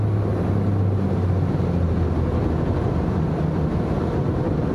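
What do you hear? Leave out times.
Panzl aerobatic plane's piston engine and propeller droning at low power during the landing and rollout, heard from the cockpit.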